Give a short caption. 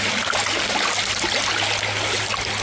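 Shallow river flowing steadily, with small splashes and sloshing as a cow tail is washed by hand in the water.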